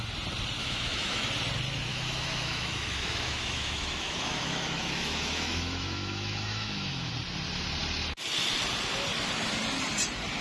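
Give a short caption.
Truck engines running and pulling away in passing street traffic, their pitch rising and falling as they accelerate, over road and tyre noise.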